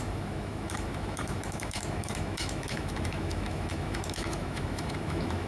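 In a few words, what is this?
mouse handling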